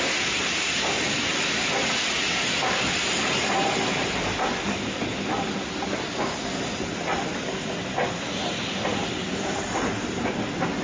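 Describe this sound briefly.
Ex-LMS Hughes 'Crab' 2-6-0 steam locomotive moving slowly, heard close up from the train.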